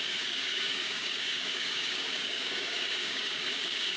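Star roller running: a batch of dry pyrotechnic stars tumbling in its rotating stainless steel drum, a steady rushing hiss with no breaks. A hot glue seam on the polished drum gives the stars enough traction to cascade instead of sliding.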